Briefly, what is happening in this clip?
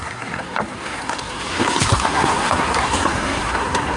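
A car rolling slowly over a gravel and dry-leaf track, passing right over a microphone at ground level: tyres crunch and crackle on gravel under a low engine hum.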